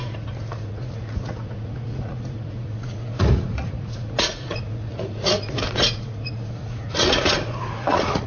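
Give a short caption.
Irregular metal clanks, knocks and clinks, in scattered clusters, as a Ford C4 automatic transmission is worked loose and slid back on a floor jack. A steady low hum runs underneath.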